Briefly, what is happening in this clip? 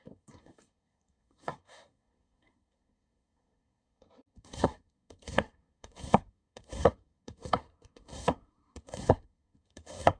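Knife chopping on a cutting board.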